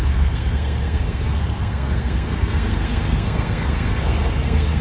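Steady low rumble of background noise with no speech.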